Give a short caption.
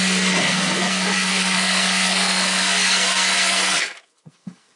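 Festool Carvex jigsaw, orbital action off, running steadily as its blade cuts through a plywood panel.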